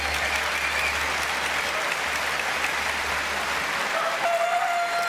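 Studio audience applauding steadily. About four seconds in, a held tone with one overtone joins the applause.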